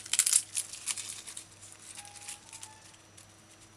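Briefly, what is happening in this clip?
A garlic bulb being broken apart into cloves by hand, its dry papery skins rustling and crackling in scattered bursts.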